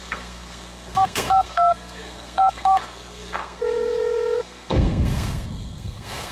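A telephone keypad dialing: a handful of short two-tone beeps in two quick groups. Then the ringing tone down the line, two long steady tones about three seconds apart, with a couple of thumps and rustles between them.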